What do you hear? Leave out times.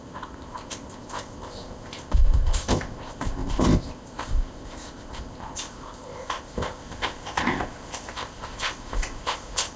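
Close-up eating sounds: chewing, with chopsticks clicking and tapping against plastic takeout containers.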